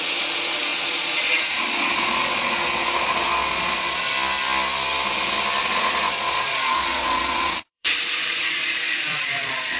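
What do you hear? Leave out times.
Angle grinder running at full speed and cutting into a red plastic well riser, its pitch wavering as the disc bites.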